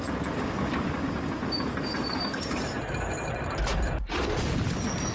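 Loud mechanical rumbling and clattering with many small clicks, and a deep boom about three and a half seconds in.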